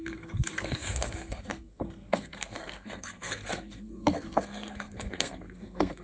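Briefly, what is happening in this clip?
Plastic archival negative sleeves rustling and crinkling as pages of film negatives are handled and turned in a storage box, with small taps and clicks.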